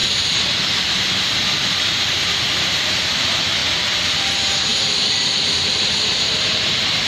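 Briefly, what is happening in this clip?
Steady, even hiss with a faint low hum underneath, unchanging throughout.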